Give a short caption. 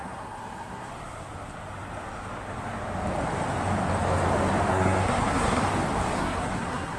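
Street traffic passing.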